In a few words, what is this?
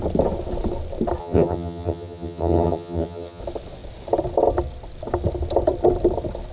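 kayak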